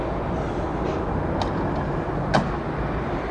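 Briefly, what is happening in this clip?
Airbus A320 jet engines running at taxi power as the airliner rolls past.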